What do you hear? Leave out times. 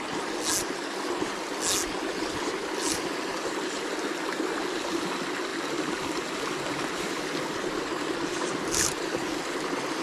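Small rocky mountain creek running steadily over stones, a constant babble of shallow riffles.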